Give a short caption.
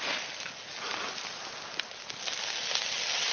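Salmon fillet sizzling on a wire grill over charcoal.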